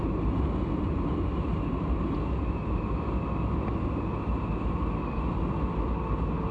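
Yamaha Vega ZR underbone motorcycle riding at speed: its small single-cylinder engine running steadily under a loud, even rush of wind and road noise.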